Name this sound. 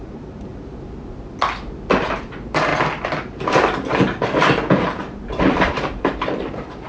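handling noise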